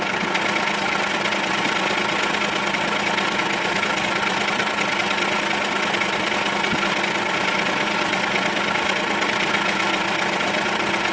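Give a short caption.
Steady whirring hum of a running electric motor, holding the same pitch throughout.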